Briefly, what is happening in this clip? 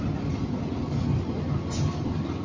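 CC 201 diesel-electric locomotive (GE U18C type) running light on a shunting move, its diesel engine giving a steady low rumble. Brief sharp high-pitched clicks come now and then.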